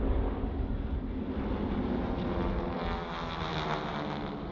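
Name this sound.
propeller aircraft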